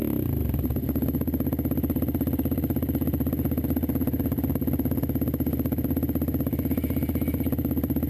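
Dirt bike engine running steadily at idle, heard close to the bike, with a dense, even pulse of exhaust firing.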